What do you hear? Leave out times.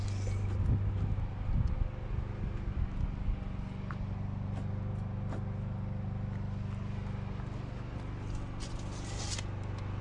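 Electric miter saw spinning up, cutting through a wooden siding board and winding down.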